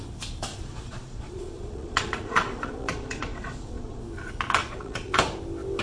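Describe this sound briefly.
Steel tool hooks clicking and knocking against a plastic wall-mount organizer rail as they are pushed and seated into its slots by hand, in scattered irregular clicks.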